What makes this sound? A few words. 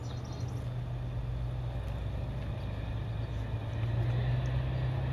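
boat engine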